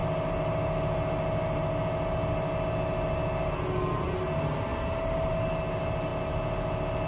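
Steady drone of a ship's engine-room machinery: a constant low rumble with one held humming tone over it.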